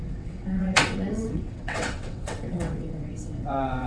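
Classroom noise: a few sharp clicks and knocks, the loudest about a second in, over faint voices, with a drawn-out voice starting near the end.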